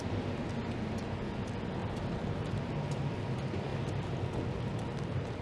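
Downtown street ambience in the rain: traffic running on the wet road with a steady hiss and a low engine rumble that is strongest through the middle, and faint light ticks scattered throughout.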